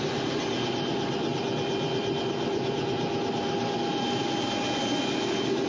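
Robinson R66 helicopter's turbine engine and rotor running steadily on the ground, a whine of held tones over a fast, even rotor rhythm.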